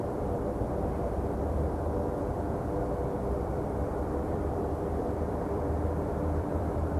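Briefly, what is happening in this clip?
Twin-engine jet airliner on final approach with landing gear down: a steady low engine rumble with faint humming tones.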